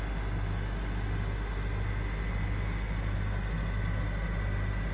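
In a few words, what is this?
machine hum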